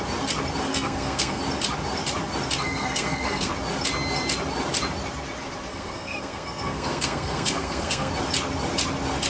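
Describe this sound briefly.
Bubble-wrap bag-making machine running.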